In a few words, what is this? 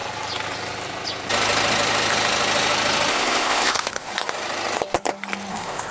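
plastic toys crushing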